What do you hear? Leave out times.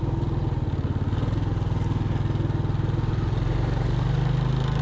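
Small engine running steadily under way.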